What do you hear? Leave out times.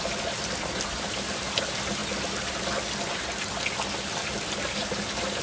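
Heavy rain falling steadily in a downpour: an even hiss, with scattered drops ticking on nearby surfaces.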